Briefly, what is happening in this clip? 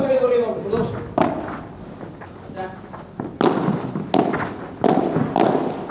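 Padel rally.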